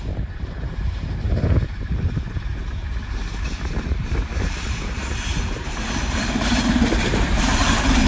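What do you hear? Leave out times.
Diesel-hauled freight train passing.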